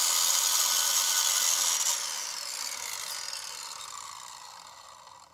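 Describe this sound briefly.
Circular saw, rigged as a pivoting chop saw, cutting through a piece of wood with a carbide-tipped blade.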